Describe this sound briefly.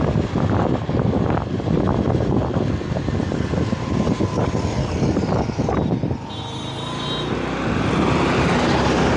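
Road and engine noise from a moving vehicle, with wind buffeting the phone's microphone in irregular gusts.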